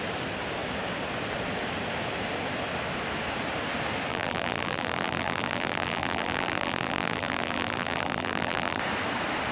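Muddy floodwater rushing steadily across and through a washed-out road, a continuous even rush with no breaks.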